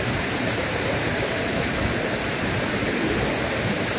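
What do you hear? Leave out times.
Mountain stream water rushing steadily, an even wash of noise with no breaks.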